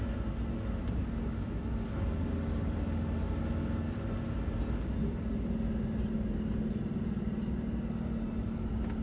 INT. TOURIST BUS
The interior of a tourist bus driving down a highway. There a few bumps in the road.